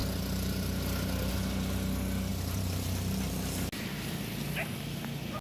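Steady low rumble of a car running, heard from inside the cabin, for about four seconds; then it cuts abruptly to quieter outdoor background noise.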